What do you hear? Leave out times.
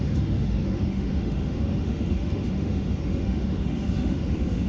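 Inside the cabin of a Boeing 737-800 rolling along the runway after touchdown: a steady low rumble of the CFM56 jet engines and the wheels on the runway.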